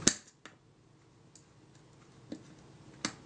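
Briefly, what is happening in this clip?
Light, irregular clicks and taps of a small hand tool and a tiny screw against the metal shutter plate of a 1920s APM box camera as the screws are fitted.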